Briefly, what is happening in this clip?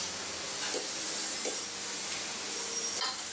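Nuts being run onto bolts and tightened with spanners and a ratchet spanner: irregular small metal clicks, clinks and scrapes over a steady hiss.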